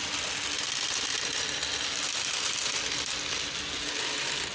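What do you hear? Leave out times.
Steel balls of a rolling ball clock rolling and clattering along its black plastic rails as a row of balls empties.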